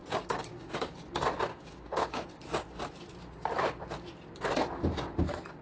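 Metal cutlery clinking and rattling as it is dropped in handfuls into a plastic cutlery tray in a kitchen drawer, in a string of short, irregular clatters.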